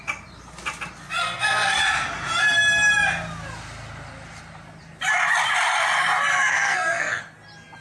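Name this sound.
rooster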